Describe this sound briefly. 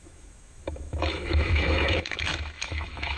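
Rustling and scraping of leaves and branches as someone pushes through dense brush on foot, over low footstep thumps.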